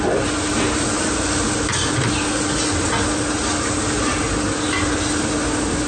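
Food stir-frying in a wok: a steady sizzle over a low hum, with a sharp metallic clank of a utensil against the wok about two seconds in and a few lighter taps.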